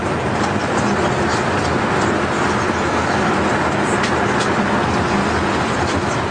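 Vehicle driving along a road, heard from inside the cabin: a steady rumble of motor and tyres with a few faint clicks.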